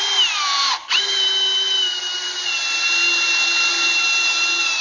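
Electric drill running a pilot bit into the steel tube of a VW Beetle front axle beam. It runs briefly and winds down about half a second in, then starts again and runs steadily, its whine dipping a little in pitch as the bit bites, before winding down at the end.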